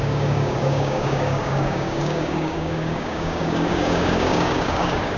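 A road vehicle's engine running nearby: a steady low hum over road noise, easing off slightly near the end.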